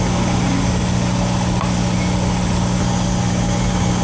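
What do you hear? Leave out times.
Steady low electrical hum over a faint hiss.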